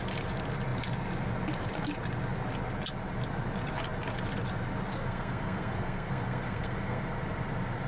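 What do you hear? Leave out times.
Steady hum of a car idling, heard from inside the cabin, with scattered small clicks and crinkles as a plastic dipping-sauce cup is peeled open and handled.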